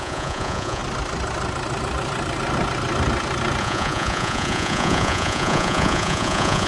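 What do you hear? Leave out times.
Deutz Agrofarm 430 tractor's diesel engine idling steadily.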